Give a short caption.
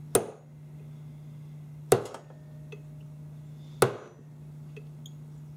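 Ball-peen hammer striking a pin punch to drive a taper pin into an AR-15 front sight block and barrel.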